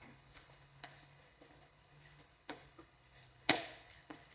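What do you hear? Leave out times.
Plastic zip-tie tails snipped off with cutters.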